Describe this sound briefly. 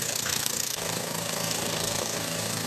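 Outrigger pump boat engine running hard at speed, a loud steady pulsing drone that changes pitch a few times.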